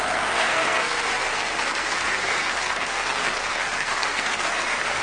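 Large studio audience applauding steadily.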